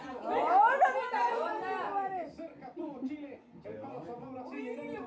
Soundscapes > Urban
Casi gol Valparaiso
Vocal sound of a crown screaming over a non scored goal while watching footbal in a household.